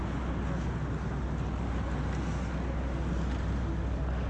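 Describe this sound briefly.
Steady rushing noise from a camera carried by a skater on the ice: wind buffeting the microphone with a low rumble, mixed with skate blades scraping the ice.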